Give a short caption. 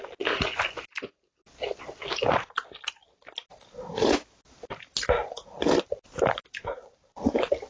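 Close-miked eating sounds of chewy jjolmyeon noodles in spicy broth.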